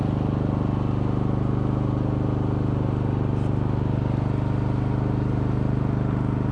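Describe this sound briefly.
Small engine on a bowfishing boat running steadily, a constant low hum that holds one pitch throughout.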